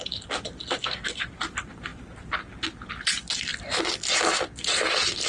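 Close-miked noodle eating: wet chewing and mouth clicks, then a sharp slurp about three seconds in and two long, loud slurps of soup-soaked noodles near the end.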